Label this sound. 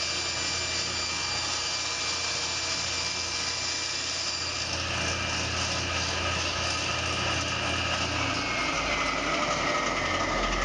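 table saw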